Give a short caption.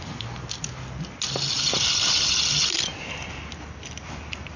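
Light clicks and ticks of a plastic LED fidget spinner being handled in the fingers.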